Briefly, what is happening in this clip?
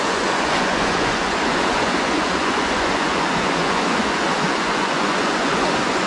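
A shallow, stony river running over a riffle: a steady rush of flowing water.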